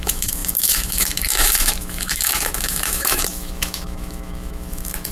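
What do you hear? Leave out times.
A 2013-14 Upper Deck Series 1 hockey card pack wrapper being torn open and crinkled, with scattered rustles and clicks.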